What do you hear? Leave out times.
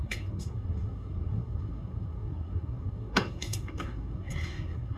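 Small metal clicks and brief scrapes of a driver bit turning a tiny screw into a Benchmade Mini Bugout folding knife's handle. There are a handful of scattered ticks.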